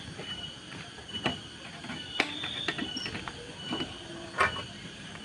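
Scattered clicks and knocks of hands working at a motorcycle's seat and fuel tank, with a bamboo tube held against it, over a faint, steady, high insect chirping.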